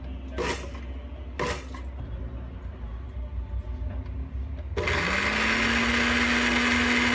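A Tough Mama NTMBG-5 countertop blender is switched on about five seconds in, pureeing cooked rice, fish and bok choy in sinigang broth. Its motor spins up quickly to a steady whine over the churning, then starts to wind down right at the end. Two short knocks come before it starts.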